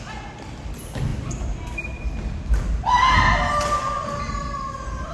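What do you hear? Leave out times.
Badminton play in a large gym hall: sharp racket-on-shuttlecock hits and thuds of footwork on the wooden floor, echoing.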